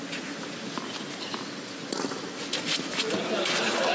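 A tennis ball is struck by a racket: one sharp pop about two seconds in, with a few fainter clicks around it, over low court ambience.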